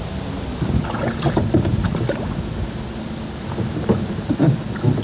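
Water lapping and slapping against the hull of a small rowboat, with scattered light knocks, over a low rumble of wind on the microphone.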